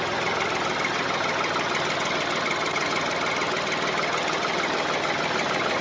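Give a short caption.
Truck engine running steadily.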